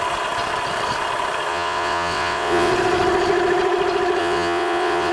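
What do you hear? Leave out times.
Metal lathe running steadily, its cutting tool turning down a steel shaft, with a steady motor and gear whine.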